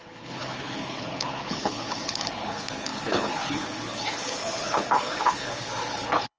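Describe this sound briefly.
Restaurant dining-room ambience: a murmur of voices with scattered short clinks and knocks of dishes and cutlery on a table.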